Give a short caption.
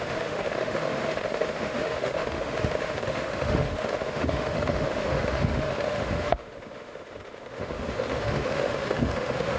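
Heavy rain with gusting wind buffeting the microphone: a loud, steady rushing noise with a low rumble. It drops away briefly a few times and comes back.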